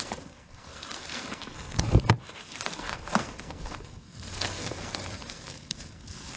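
Rustling and crackling of forest undergrowth and leaf litter as someone moves through it on foot, with a loud low bump on the microphone about one and a half seconds in.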